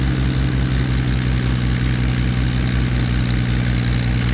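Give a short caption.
Mahindra eMax 20S HST compact tractor's diesel engine running steadily at working revs while driving a snowblower that is throwing snow.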